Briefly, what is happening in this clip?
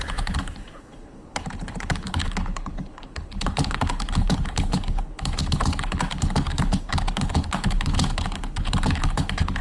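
Typing on a computer keyboard.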